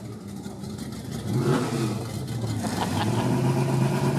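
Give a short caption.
Drag-racing muscle cars' engines revving hard and running at high rpm, the pitch rising and falling through burnouts and launches.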